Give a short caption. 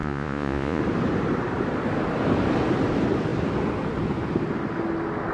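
Ambient ocean-sound soundtrack.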